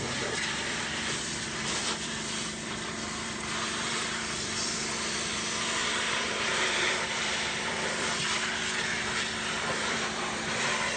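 High-pressure washer jet blasting mud off an off-road vehicle's wheel and wheel arch: a steady, loud hiss of spray over a steady hum.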